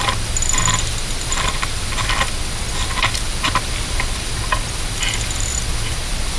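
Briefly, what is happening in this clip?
Scattered faint clicks and taps from an ice-fishing rod and reel being handled, over a low steady rumble.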